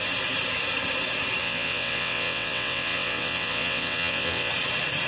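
A steady, even hiss that carries on unchanged, with no breaks or separate knocks.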